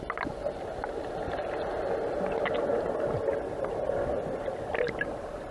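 Sea water heard from below the surface: a steady dull wash, broken by a few short clicks.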